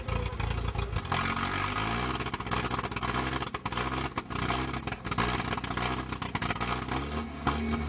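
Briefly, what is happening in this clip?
Off-road trial buggy's engine running.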